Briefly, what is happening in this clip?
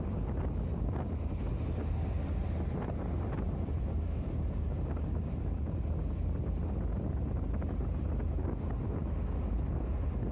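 Steady low road and engine rumble inside a vehicle's cabin while it drives at highway speed.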